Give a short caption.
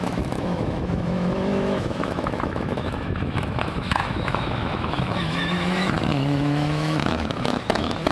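Subaru Impreza rally car's turbocharged flat-four engine revving hard, its pitch climbing and dropping back several times as it shifts through the gears, with sharp cracks and pops from the exhaust between the shifts.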